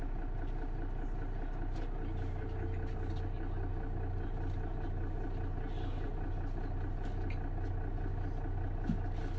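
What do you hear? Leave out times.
Mercedes-Benz Citaro city bus engine running at a steady speed with a low hum.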